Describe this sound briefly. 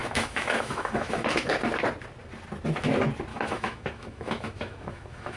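Crinkling and rustling of a Bob's Red Mill flour bag as it is handled and turned over, in short irregular spells.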